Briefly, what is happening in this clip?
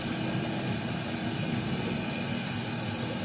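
Steady motor hum.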